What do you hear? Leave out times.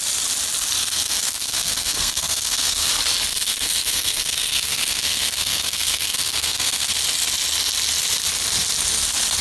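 Marinated chicken thighs sizzling on a barbecue grill.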